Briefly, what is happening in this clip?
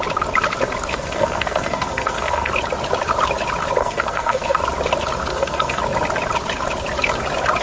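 River water flowing and trickling steadily, a dense run of small splashes.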